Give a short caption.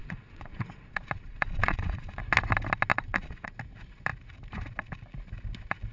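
Polo ponies galloping, heard from a camera carried in the saddle.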